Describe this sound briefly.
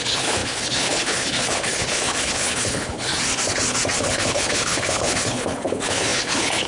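Hand sanding along a profiled cocobolo strip with sandpaper: rough rubbing strokes of abrasive on wood.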